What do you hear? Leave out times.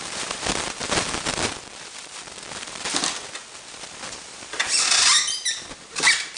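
Handling noise from unboxing an RC boat: irregular bursts of rustling and rubbing as the hull and its lift-off canopy are moved about among cardboard and plastic packing.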